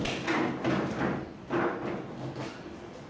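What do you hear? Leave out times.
Rigid plastic display panel being pushed and worked into the grooved plastic base of a tasting stand, giving a series of short scraping rasps and knocks, about seven in all.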